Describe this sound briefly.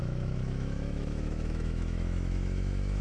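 Motorcycle engine running under way, heard from on the bike with a steady rush of wind noise.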